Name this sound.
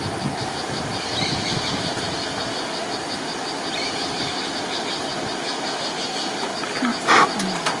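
ambient noise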